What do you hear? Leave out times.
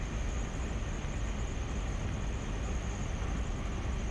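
Cabin noise inside a 1981 Volkswagen Rabbit Convertible cruising at highway speed: steady road and wind noise with the engine running, heaviest in the low rumble.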